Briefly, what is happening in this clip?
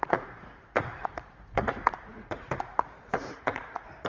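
Table tennis rally with two balls in play at once.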